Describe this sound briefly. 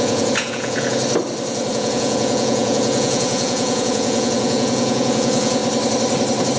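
A motor runs steadily with an engine-like drone and a fine, even pulse.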